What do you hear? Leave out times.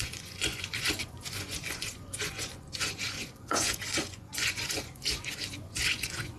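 Stone pestle (ulekan) pounding and grinding corn kernels, shallots and chillies in a stone mortar (cobek): a run of stone-on-stone knocks and crushing scrapes, with a few sharper, louder knocks.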